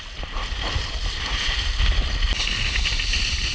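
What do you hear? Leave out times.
Wind buffeting the microphone, a rumble that rises and falls, over the steady hiss and splash of a windsurf board skimming across choppy water, with a few brief knocks.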